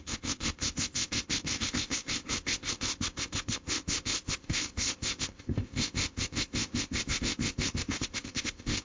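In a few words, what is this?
wire brush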